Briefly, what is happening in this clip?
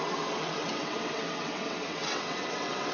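Backpack mosquito aspirator running, its fan drawing air through the corrugated hose and nozzle in a steady hum and rush of air.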